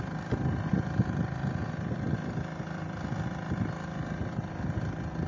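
An engine runs steadily with an even drone, and wind buffets the microphone unevenly.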